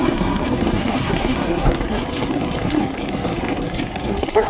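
Bicycle rolling over a cobblestone street: a continuous rough rumble and rattle from the tyres and frame jolting on the stones.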